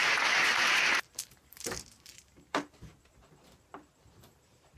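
Knit sweater fabric rubbing and rustling against the microphone for about a second and a half, then a few soft knocks and clicks.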